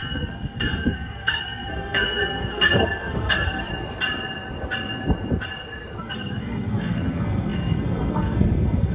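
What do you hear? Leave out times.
NJ Transit multilevel commuter train pulling into a station.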